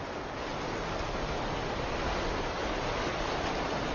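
Steady rushing of water, an even hiss that swells slightly over the seconds.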